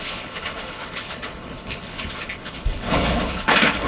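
Things being moved and set down by hand while tidying: faint rustling and handling noises, a scuffing stretch about two and a half seconds in, then two knocks near the end, the second the loudest.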